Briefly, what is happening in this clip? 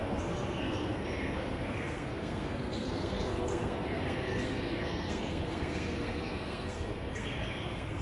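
Woodland ambience.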